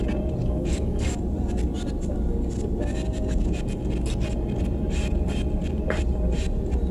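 Close-up eating noises: scattered light clicks and scratchy sounds from chewing and fingers handling food on a plate, over a steady low hum.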